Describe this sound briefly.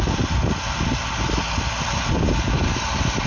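A New Holland tractor's diesel engine running steadily with a low hum while working the field.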